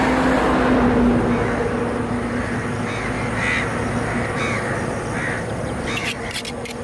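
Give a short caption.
Crows cawing in short, separate calls through most of the stretch.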